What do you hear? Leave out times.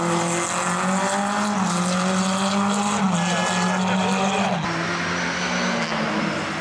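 Rally cars' engines revving hard as they race past, the pitch climbing and dropping with gear changes.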